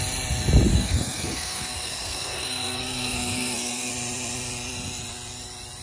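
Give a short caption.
Air hissing steadily out of an off-road truck tyre through an automatic tyre deflator as the tyre is aired down.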